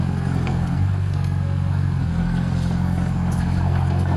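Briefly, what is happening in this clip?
Heavy diesel engine of earthmoving machinery running steadily, its low drone shifting in pitch now and then as the load changes.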